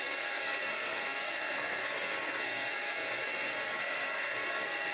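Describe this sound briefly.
Embossing heat gun running steadily: a blower rush with a high motor whine, heating clear embossing powder on a stamped card.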